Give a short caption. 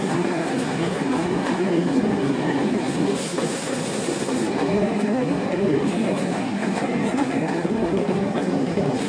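A long passenger train rolling past at close range, its coaches' wheels clattering over the rails in a steady rumble.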